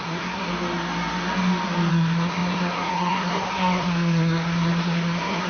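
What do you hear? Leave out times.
Simplicity S40P upright vacuum cleaner running on carpet: its motor starts up with a steady high whine, and the hum wavers regularly in pitch as it is pushed back and forth picking up debris.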